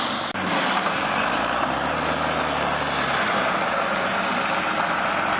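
Almond tree shaker machine running loud and steady as it shakes a tree. A deeper engine note swells in for a second or so about one and a half seconds in.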